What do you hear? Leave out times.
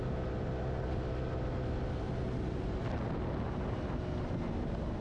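Motor scooter running steadily at road speed, with heavy wind and road rush on the microphone.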